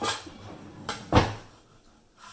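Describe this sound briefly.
A kitchen drawer is opened and utensils clatter as a metal bench scraper is taken out.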